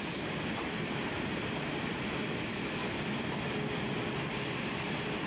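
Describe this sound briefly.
Aluminium can palletizer and conveyor line running: a loud, steady mechanical clatter of machinery and empty cans, with a low hum.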